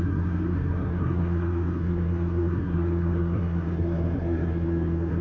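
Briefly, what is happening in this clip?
Light aircraft engine and propeller running steadily at cruise power, heard from inside the cockpit.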